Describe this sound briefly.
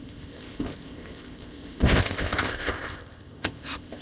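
Kayak being paddled: low water and hull noise.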